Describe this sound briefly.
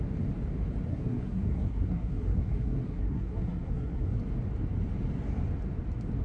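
Steady low rumble of a car being driven, road and engine noise heard from inside the cabin.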